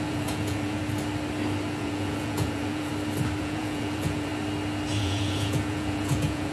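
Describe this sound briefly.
A steady mechanical hum with one constant tone runs throughout.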